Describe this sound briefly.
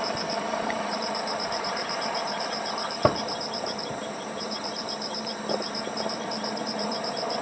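Insects chirping in a steady, pulsing night chorus.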